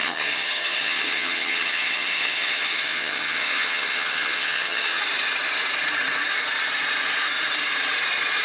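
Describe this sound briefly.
Table saw ripping a board lengthwise along the fence, a loud steady whine of the blade in the wood.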